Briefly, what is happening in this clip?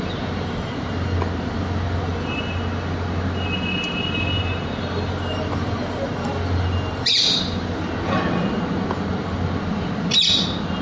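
Parrots calling: scattered short chirps.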